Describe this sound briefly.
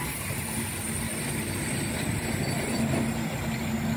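Diesel-hauled passenger train running past close by, with a steady rumble of the locomotive and carriage wheels on the rails.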